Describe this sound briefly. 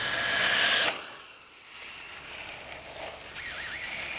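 Traxxas Rustler RC truck's electric motor and 31/76 gearing whining at high speed on a 3S battery.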